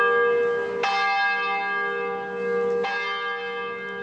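A single bell tolling at the same pitch, struck about once every two seconds, each stroke ringing on into the next.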